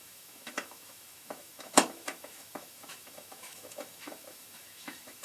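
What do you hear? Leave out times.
Irregular small clicks and knocks of hands working a wire loose at a jukebox amplifier's terminals.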